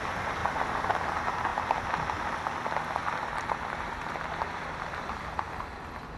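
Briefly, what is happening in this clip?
Tyres of a slow-rolling 4x4 crunching and crackling over a gravel dirt track, with a low engine rumble underneath.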